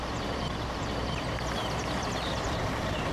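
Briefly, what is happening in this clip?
Steady low rumble of vehicle engines.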